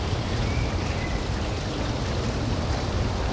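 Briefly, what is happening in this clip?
Steady background noise with a continuous high-pitched hiss that drops out briefly now and then, and a few faint chirps.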